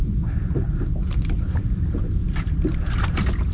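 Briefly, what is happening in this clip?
Water lapping against the hull of a small boat, with a steady low rumble of wind and water.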